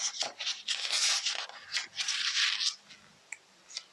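Paper rustling as a page of a picture book is turned by hand, in several brushes over about three seconds, then a couple of faint ticks.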